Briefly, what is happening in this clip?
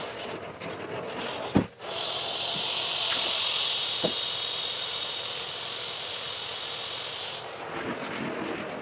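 A click.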